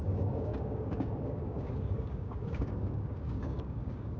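Narita Express E259-series electric train running, heard from inside a passenger car: a steady low rumble of wheels on the rails with faint scattered ticks.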